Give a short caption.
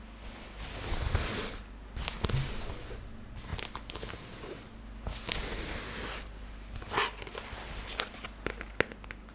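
Denim jeans rubbed and folded close to the microphone.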